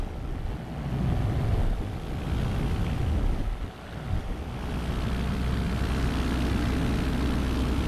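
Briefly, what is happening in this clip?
Vittorazi Moster 185 two-stroke paramotor engine and propeller running steadily in flight, with air rushing past.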